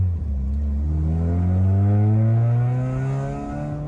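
Honda Mobilio's 1.5-litre four-cylinder engine revving hard under acceleration, heard from inside the cabin. The pitch climbs steadily, then drops back about three and a half seconds in.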